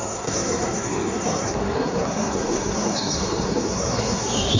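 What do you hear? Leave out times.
Outdoor ambience.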